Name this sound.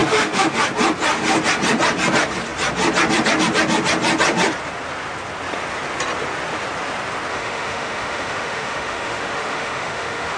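handsaw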